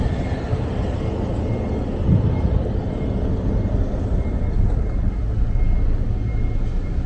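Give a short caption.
Street ambience.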